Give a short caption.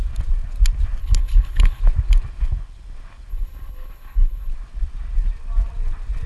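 The dog's running footfalls and the bumping and rubbing of a GoPro strapped to its harness.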